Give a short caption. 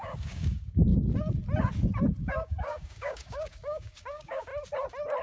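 A pack of hounds baying as they run a rabbit.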